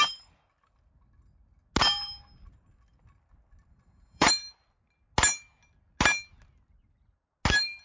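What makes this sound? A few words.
gunshots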